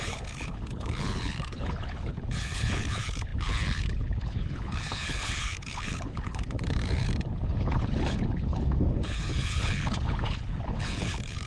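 Shimano Talica 16 lever-drag fishing reel whirring in repeated bursts of about a second while a big fish is fought on the line. Wind buffets the microphone with a steady low rumble.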